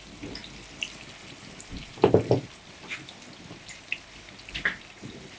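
Sliced onions frying in oil in a pan, a faint, scattered spitting and crackling. A brief knock a little over one and a half seconds in.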